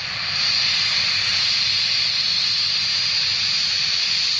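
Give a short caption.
Boeing 757-200's twin turbofan engines running at taxi power as the airliner rolls past close by: a loud, steady high-pitched whine over a rushing roar.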